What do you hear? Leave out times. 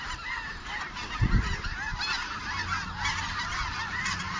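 A large flock of snow geese calling overhead.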